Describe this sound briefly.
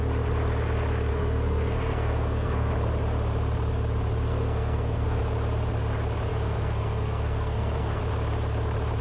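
Mooney M20E's four-cylinder Lycoming engine and propeller running steadily at low ground power, with a deep, even drone.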